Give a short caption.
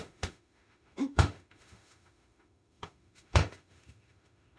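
Punches and kicks landing on a tall standing punching bag: sharp hits, some single and some in quick combinations of two to four.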